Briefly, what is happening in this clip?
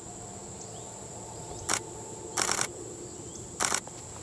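Steady high-pitched drone of insects.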